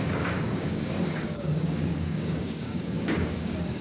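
Arena flame jets firing: a rushing noise, with a few sharp knocks from the robots and arena, over background voices.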